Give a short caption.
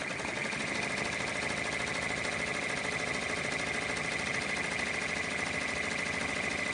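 Embroidery machine stitching out the outline of an in-the-hoop key fob.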